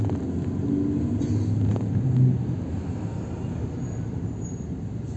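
Minibus engine running close by as the van moves slowly past, with a low steady hum. It is loudest about two seconds in.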